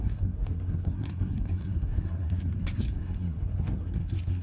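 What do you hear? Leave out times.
Outboard motor running steadily at low speed, a constant low hum, with scattered small clicks and taps as a fish and lure are handled in the boat.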